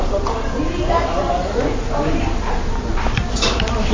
Eguisheim, Rue du Allmend, Frankreich - Conversation at lunch
Conversation of people having lunch (with open windows)